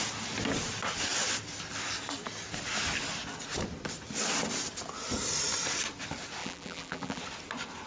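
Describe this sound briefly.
Plastic clicks and scrapes of a guitar pick being worked along the seam of a laptop's plastic case to pry it open: many sharp ticks, with a few longer scraping rasps.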